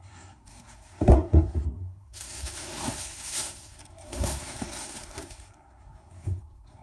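A few knocks as a sneaker is set down on a wooden bench about a second in, then the shoebox's black wrapping crinkling and rustling as it is pulled out by hand, in two long stretches.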